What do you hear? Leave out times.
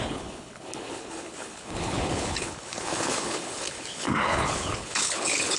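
Close rustling and knocking handling noise with scattered clicks, in uneven bursts.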